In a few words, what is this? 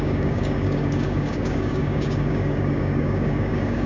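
goat bell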